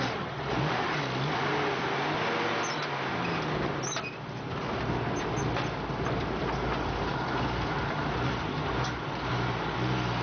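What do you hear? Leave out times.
An old truck's engine drones steadily in the cab while driving.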